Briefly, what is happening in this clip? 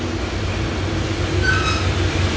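Electric motor and gearbox of an iron basket-twisting machine running steadily with a low hum as it twists a bundle of square bars into a basket.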